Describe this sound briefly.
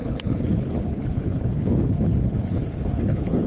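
Yamaha Serow dual-sport motorcycle's single-cylinder four-stroke engine running at low speed on a gravel track.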